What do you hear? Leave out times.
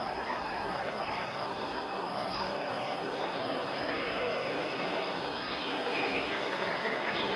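Many small birds chirping and calling over a steady background noise, with a constant high thin tone.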